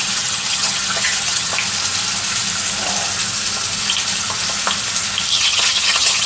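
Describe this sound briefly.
Beef entrecote steak sizzling in hot oil in a stainless steel frying pan.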